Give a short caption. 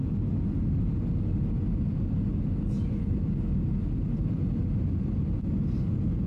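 Airliner cabin noise on final approach: a steady low rumble of the jet engines and airflow past the extended flaps.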